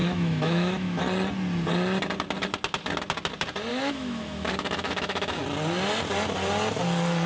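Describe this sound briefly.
Several street cars launching and accelerating hard.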